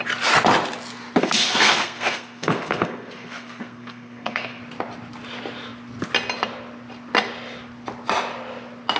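Hand ratchet and socket on the end-cover bolts of an M35A2 air pack: scattered metallic clicks and clinks, with scuffing of hands and tools over cardboard in the first couple of seconds.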